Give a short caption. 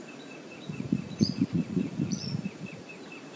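Brown bear wading through a river.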